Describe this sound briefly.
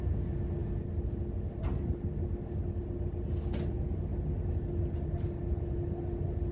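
Icebreaking sightseeing boat's engine drone heard on deck: a steady low rumble with a constant hum, with a few brief sharp knocks along the way.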